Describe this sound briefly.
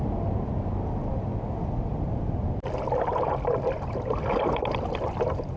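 Water lapping around a float tube as a steady wash.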